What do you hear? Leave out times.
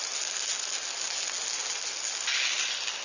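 A salmon fillet sizzling in oil in a small frying pan over a wood fire.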